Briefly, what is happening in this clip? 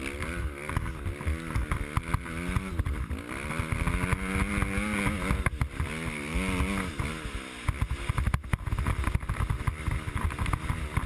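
Dirt bike engine running under load as it rides through snow.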